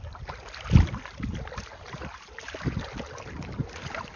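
Shallow seawater splashing as a golden retriever wades through it, with wind on the microphone. A loud low thump about a second in.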